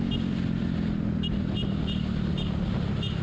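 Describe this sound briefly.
KTM RC 390's single-cylinder engine running under way on the move.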